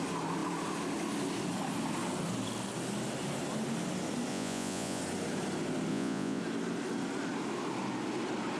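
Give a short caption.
A pack of figure-eight race cars, their engines running together as a dense, steady drone.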